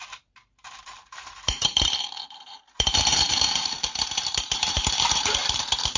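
Small brass balls poured from a glass into a glass tumbler: a few scattered clicks, then a dense clattering rattle of metal balls on glass and on each other, building about one and a half seconds in and running loud and steady until it stops abruptly near the end.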